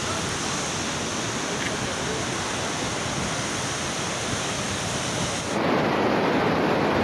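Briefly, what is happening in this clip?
Steady rushing roar of a swollen river in flood.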